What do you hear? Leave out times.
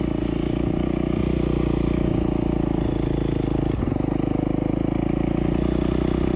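Dirt bike engine running steadily.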